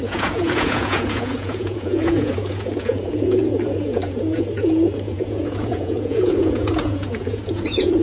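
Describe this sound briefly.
Domestic pigeons cooing over and over in low warbling calls above a steady low hum. A few brief scuffling noises come through.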